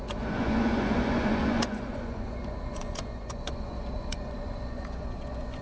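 Steady low hum inside the cabin of an idling 1987 Mercedes-Benz 560SL, with a tone that drops away about two seconds in. A string of light clicks comes from dashboard buttons and the stereo's controls being pressed.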